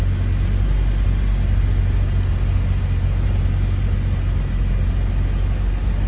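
Snowstorm wind blowing steadily, heard mostly as a low rumble of wind buffeting the microphone.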